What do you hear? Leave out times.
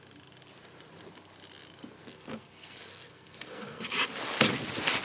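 A fishing reel being cranked on a bent rod while playing a possible fish.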